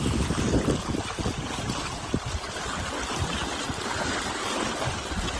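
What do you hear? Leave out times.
Wind rushing over the microphone in uneven gusts.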